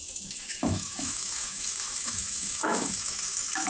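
Sliced onions sizzling in hot ghee and oil with whole spices, the sizzle growing louder about a second in, with a few scrapes of a ladle stirring the pan.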